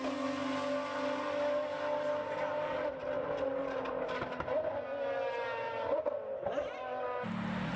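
Ferrari FXX's V12 at high revs, its pitch sliding slowly down as it passes and pulls away, with quick rises and falls in pitch around the middle. Near the end the sound cuts suddenly to a Ferrari F430's V8 revving at low speed.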